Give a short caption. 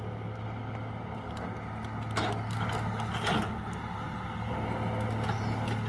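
Diesel engine of a hydraulic excavator running steadily under work.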